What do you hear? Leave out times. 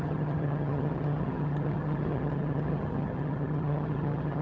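Royal Enfield Classic 350's single-cylinder engine running steadily under way, heard from the rider's seat over road and wind noise.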